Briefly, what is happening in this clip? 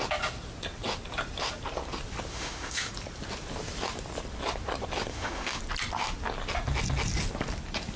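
Close-miked eating of spicy cold noodles: chewing with many small wet mouth clicks.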